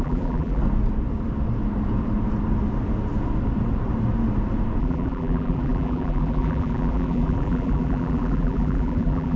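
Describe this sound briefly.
A car driving on the road: a steady low rumble of engine and tyres.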